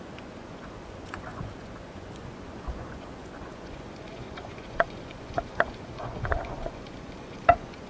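Underwater sound: a steady faint hiss with scattered fine crackling ticks, and a handful of sharp clicks and knocks in the second half, the loudest near the end, from the diver handling the speargun, wire fish stringer and speared fish.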